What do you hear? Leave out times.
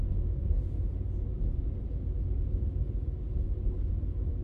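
Interior sound of a Class 196 CAF Civity diesel multiple unit under way: a steady low rumble of its underfloor diesel engine and running gear.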